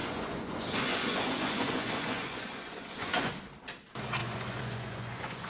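Corrugated steel roll-up shop door rattling as it is raised for about four seconds, then a pickup truck's engine running as it backs up.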